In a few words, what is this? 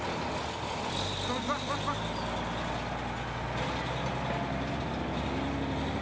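armoured vehicle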